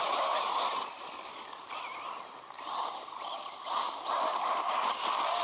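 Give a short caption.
ZD Racing Pirates 2 MT8 RC monster truck's brushless electric motor and drivetrain whining as it drives, swelling and fading repeatedly as the throttle comes on and off.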